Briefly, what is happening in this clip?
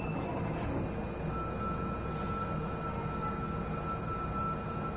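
Inside an Osaka Municipal Subway Series 10 car.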